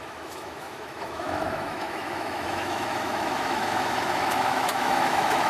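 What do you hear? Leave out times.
Diesel engines of 8x8 Tatra trial trucks working under load while crawling over steep, rutted ground.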